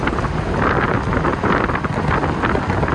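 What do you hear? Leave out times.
V8 engine of an open-top TVR sports car running as it drives along, heard from the cabin under heavy wind buffeting on the microphone.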